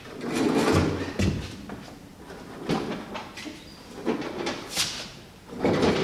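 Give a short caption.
A heavy engine on a small wheeled dolly being shoved and pulled across a concrete floor.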